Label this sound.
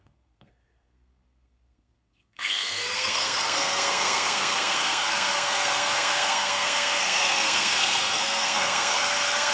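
domino joiner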